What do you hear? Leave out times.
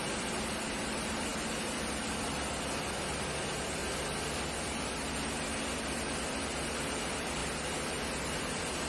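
Loud, steady din of running diesel machinery inside a tugboat's engine room: an even wash of engine noise with a low hum under it, unchanging throughout.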